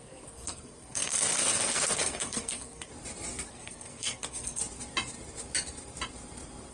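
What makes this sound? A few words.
plastic packet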